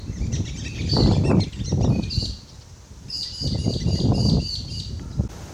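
Grey-crowned babblers calling in short high chirps, with a quick run of about six notes past the middle, over low rumbling that swells and fades several times. Near the end it drops to a faint steady hiss.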